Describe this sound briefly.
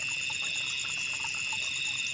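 A chorus of night insects, jangkrik crickets among them, calling together in steady high trills at several pitches.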